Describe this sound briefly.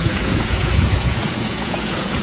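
Bulldozer's diesel engine running.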